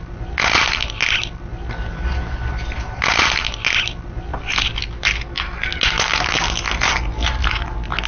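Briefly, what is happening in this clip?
Hardened, glossy clay shells over soft clay cracking and crunching as they are squeezed by hand.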